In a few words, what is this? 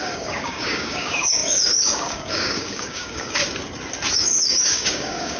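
bird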